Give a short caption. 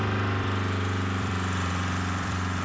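Oliver tractor's diesel engine running steadily under way.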